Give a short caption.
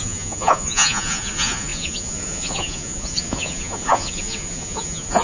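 Domestic chickens feeding.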